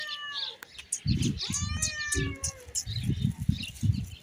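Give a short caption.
Tabby cat meowing.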